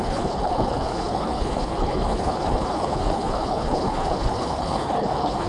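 Fast, high river current rushing steadily over a rocky riffle, with uneven gusts of wind rumbling on the microphone.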